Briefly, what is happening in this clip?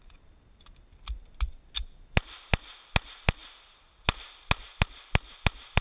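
A Springfield .45 pistol fired repeatedly.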